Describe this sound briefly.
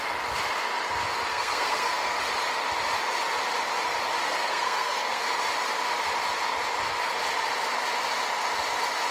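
Hot-air popcorn popper roasting green coffee beans: its fan runs with a steady whir and a constant hum.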